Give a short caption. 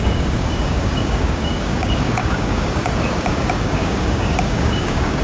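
Tropical forest ambience: a faint, high chirping that repeats steadily over a soft background hiss, with scattered light clicks.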